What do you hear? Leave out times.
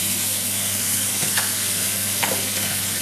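Marinated chicken thigh pieces sizzling as they fry in an oiled pan, with occasional sharp clinks of a metal spoon against the pan and bowl.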